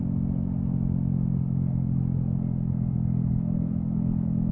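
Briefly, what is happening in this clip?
Yamaha XSR155's single-cylinder 155 cc engine running steadily under way, heard from the rider's helmet, its note dropping and picking up again a few times as the throttle changes.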